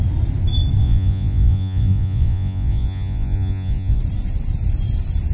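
Railway fuel tank wagons rolling past on the track with a steady low rumble. A high hiss comes in about halfway through.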